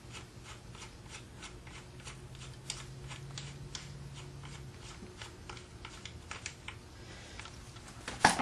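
Light metallic clicks, a few a second, as a wrench works the nut off the end of a Franklin electric motor's shaft. A louder clack comes near the end.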